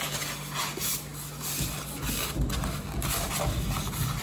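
Sheet of stiff construction paper being rolled by hand into a tube, rustling and crinkling, with low handling bumps from about two seconds in.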